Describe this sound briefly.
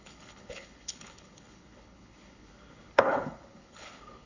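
Shredded lettuce and tomato being dropped from a container onto a tray of cheese-topped nachos, with soft rustling and light scattered ticks.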